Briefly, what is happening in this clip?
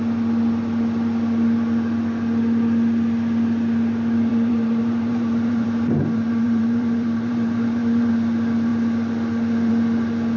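Melag Vacuklav 31-B steam autoclave in its pressure-release phase, with chamber pressure dropping from about 1.2 to 0.3 bar: a steady machine hum over a low even rush.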